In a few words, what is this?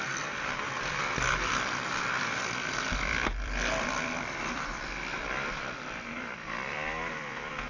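dirt bike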